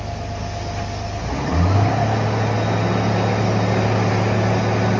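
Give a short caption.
Diesel engine of heavy site machinery running over a steady low idle hum.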